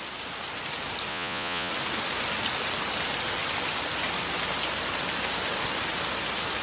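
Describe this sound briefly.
Soft, steady rain.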